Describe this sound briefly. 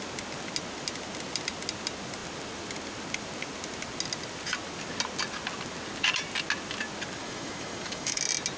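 Scattered light clicks and ticks from a new tube of bond and sealer being handled and squeezed while the sealant is slow to come out, over a steady hiss.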